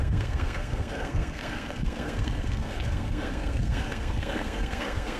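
Mountain bike rolling fast over a rough gravel dirt track, with wind buffeting the microphone, a steady low rumble and scattered rattles and clicks from the bike. A sharp click near the end.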